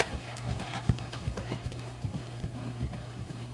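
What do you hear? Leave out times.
Hoofbeats of a Percheron/Quarter Horse cross gelding trotting on sand arena footing.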